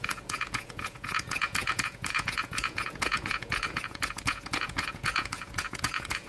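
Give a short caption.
A hand screwdriver turning a small screw into the plastic housing of a Zircon StudSensor Pro SL stud finder: a faint, fast run of small clicks and scrapes as the screw is driven in.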